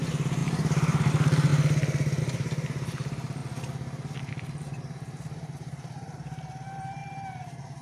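Motor vehicle engine passing on the road, growing louder to a peak about one and a half seconds in, then slowly fading away.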